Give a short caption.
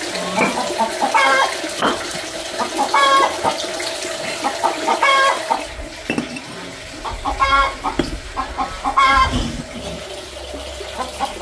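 Chickens clucking over and over.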